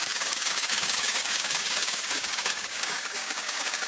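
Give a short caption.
Plastic wrappers on sleeves of saltine crackers crinkling and crackers crunching under the hand: a dense, rapid crackle.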